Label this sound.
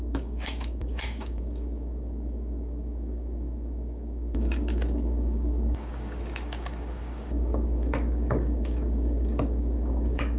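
scissors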